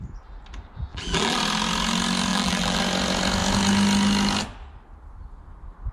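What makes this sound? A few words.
power tool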